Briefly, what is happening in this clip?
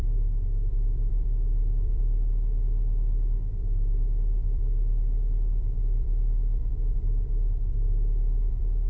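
Engine of a 1986–87 Ford Fiesta 1.1-litre hatchback idling steadily, heard from inside the cabin: an even low hum with a faint steady whine above it.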